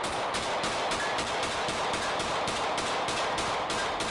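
SIG Sauer M18 compact 9mm pistol fired in a fast string of shots, about four a second, each with a reverberant tail.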